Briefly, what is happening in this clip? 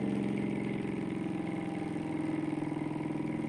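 Model alpha-type Stirling engine fired by an alcohol burner, running steadily at speed: a fast, even mechanical hum and clatter from its pistons and flywheel.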